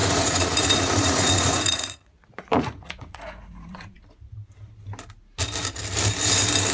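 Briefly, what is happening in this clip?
Candy-coated chocolate pieces clicking and rattling against a glass bowl and against each other: scattered clicks as they are handled.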